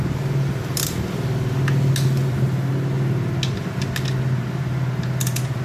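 A few sharp, spaced metallic clicks from a torque wrench tightening the engine-cover bolts, over a steady low hum.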